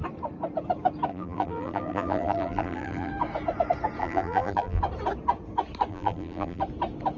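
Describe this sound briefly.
Game roosters crowing.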